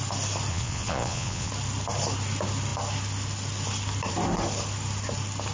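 Wooden spatula scraping and tapping against a wok, with irregular strokes, as egg, peas and carrots are stir-fried over a steady sizzle of oil.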